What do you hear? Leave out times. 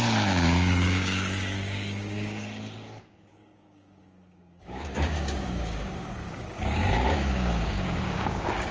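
Mitsubishi Shogun 4x4 engine revving and accelerating.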